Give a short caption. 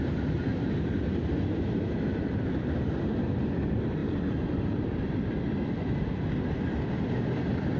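CSX freight train passing.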